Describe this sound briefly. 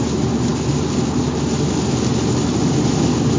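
Steady in-cabin rumble of a car driving on a rain-soaked freeway. Tyres on the wet road, the engine and spray make a low drone, with a fainter hiss of rain above it.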